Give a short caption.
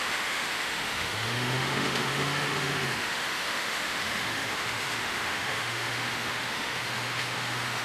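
Heavy rain pouring down steadily.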